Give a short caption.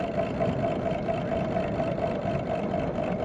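Electric bicycle's hub motor whining steadily at cruising speed, over a rush of wind and tyre noise.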